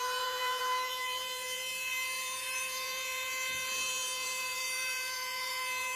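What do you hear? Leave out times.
A power tool runs at a steady high speed with a constant whine while it works the material.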